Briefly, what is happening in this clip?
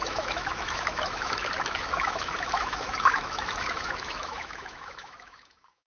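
Small spring meltwater brook babbling over stones and debris.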